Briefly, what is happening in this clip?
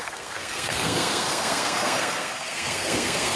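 Small ocean waves washing up and breaking on a sandy beach.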